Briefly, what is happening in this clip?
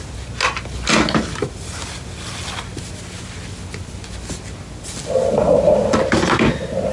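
Makeup items being rummaged through and handled: scattered clicks and knocks as they are picked up and set down, ending in a short rustle and a couple of sharper clicks.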